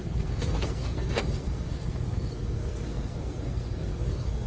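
Crickets chirping faintly, short high notes repeating about every half second, over a steady low rumble, with a few light taps in the first second and a half.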